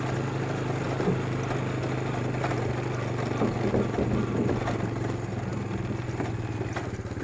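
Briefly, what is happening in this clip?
Small motorcycle engine running at a steady low speed while riding, a constant hum.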